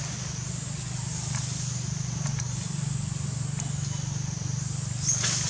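Steady outdoor background: a continuous low hum and a high, even hiss, with a few faint clicks.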